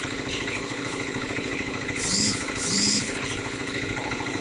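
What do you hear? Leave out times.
A small engine runs steadily throughout.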